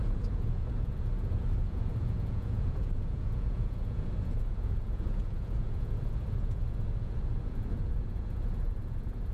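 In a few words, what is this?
car engine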